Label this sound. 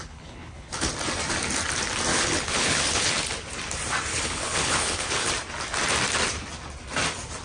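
plastic wrap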